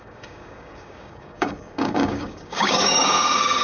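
A few knocks of handling, then about three-quarters of the way in a handheld electric drill fitted with a step bit spins up with a short rising whine and runs steadily.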